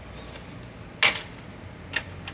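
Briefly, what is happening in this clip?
Rack-mount CyberPower UPS being switched on: a few faint clicks.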